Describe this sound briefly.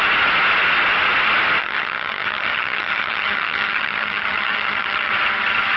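DJI F550 hexacopter's six motors and propellers running in flight, heard from the camera on board as a steady drone and whine whose pitch wavers slightly as the craft manoeuvres.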